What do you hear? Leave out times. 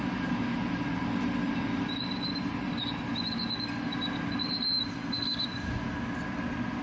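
Metal lathe running while a 30 mm carbide drill bit bores into a hard metal workpiece.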